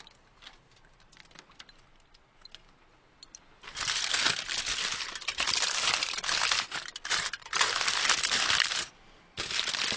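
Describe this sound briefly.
Aluminium foil crinkling and crumpling as it is folded and pressed closed around food packets.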